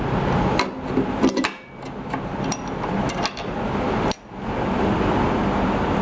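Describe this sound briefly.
Scattered clicks and clinks of small metal fence parts being handled and fitted on the router fence, over a steady rushing noise.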